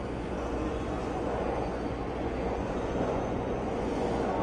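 Electric passenger train running along a station platform, a steady rail rumble that grows slightly louder.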